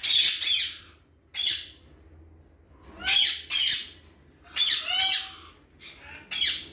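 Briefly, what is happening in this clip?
Caged parrots squawking, harsh calls following one another in quick succession with only brief pauses.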